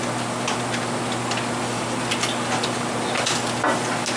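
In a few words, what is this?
clicks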